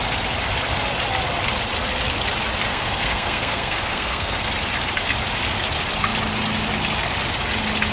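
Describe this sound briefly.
Small garden waterfall splashing down a rock grotto wall: a steady rush of falling water.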